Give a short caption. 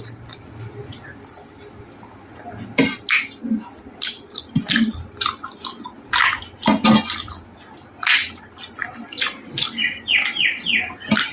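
Close-miked eating sounds: wet chewing and lip smacks with many sharp irregular clicks, from a person eating rice with chicken curry.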